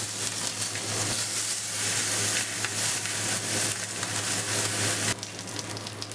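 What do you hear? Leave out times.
String-tied pork sizzling loudly as it sears in sesame oil in a pressure cooker pot, turned now and then with tongs.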